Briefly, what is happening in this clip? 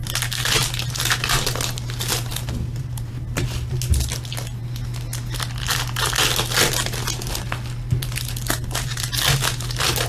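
Foil trading-card pack wrappers crinkling and tearing as hockey card packs are ripped open by hand, in irregular rustles, over a steady low hum.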